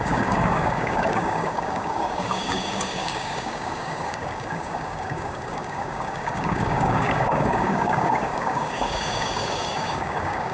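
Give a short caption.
Scuba diver breathing through a regulator underwater: a short hissing inhale with a buzzy whistle.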